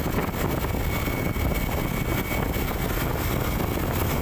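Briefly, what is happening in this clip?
Riding noise from a motorcycle moving at a steady speed: an even rush of wind and road noise with the engine running underneath. It stays unchanged throughout, with a faint steady high whine.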